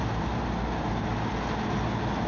Huandao N. Rd., Jincheng Township - Sorghum harvest machinery vehicles
Next to farmland, Dogs barking, Sorghum harvest machinery vehicles, Traffic Sound
Zoom H2n MS+XY